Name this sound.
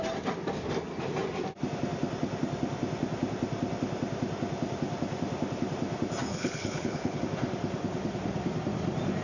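streetcar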